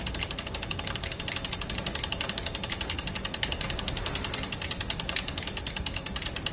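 Bicycle freehub ticking as the wheel spins freely: a fast, even run of sharp clicks, about twelve a second, that cuts off abruptly.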